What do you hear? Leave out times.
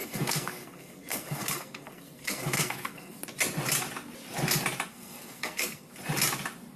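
Scooter kick-starter being cranked over and over.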